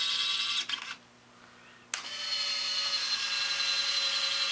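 Small DC gear-motor and jack-screw actuator of a converted Robart 630 retract running with a steady whine. It stops about half a second in, and a second later it starts again as the gear leg is driven back the other way.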